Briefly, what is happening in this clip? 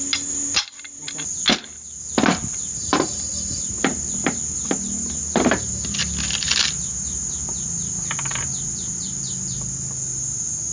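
A steady, high-pitched insect chorus runs throughout. Over it, a hammer strikes a steel socket used as a drift on the chainsaw's aluminium crankcase half.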